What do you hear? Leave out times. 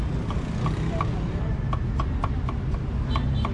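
Steady rumble of street traffic.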